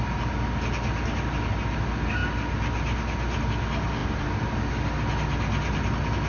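Fine-tip permanent marker (overhead-projector/CD marker) drawing on EVA foam: faint, quick scratchy strokes as spots are inked along the edge. Under it runs a steady low hum with a thin high tone.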